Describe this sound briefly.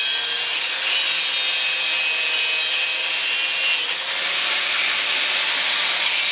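DeWalt angle grinder running continuously, its disc grinding into the steel of a pickup truck's frame bracket. A steady motor whine that wavers a little in pitch sits under a harsh hiss of abrasion.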